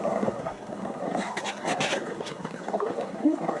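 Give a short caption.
Water sloshing and gurgling against the inflatable tubes of a pontoon float tube as it moves on the river.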